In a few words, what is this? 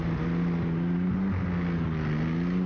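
snowmobile engine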